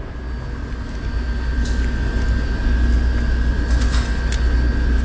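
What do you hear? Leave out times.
A gunshot from another lane at an indoor range.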